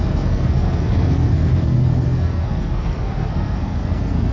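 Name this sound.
car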